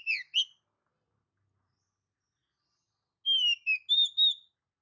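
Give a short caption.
Oriental magpie-robin (kacer) singing: five short phrases of quick, varied whistles that sweep up and down.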